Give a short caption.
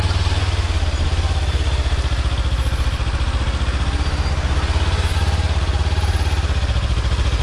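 Kawasaki Ninja 300 parallel-twin engine running as the bike rides in traffic, under a steady low rumble.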